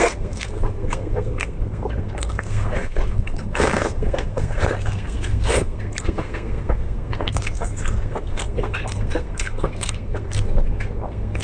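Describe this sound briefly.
Biting and chewing of crisp-crusted food, a string of irregular crunches.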